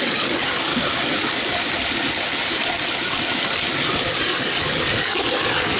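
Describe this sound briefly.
Muddy wastewater from a mineral wash pouring down a hole in the ground and running along an earth channel.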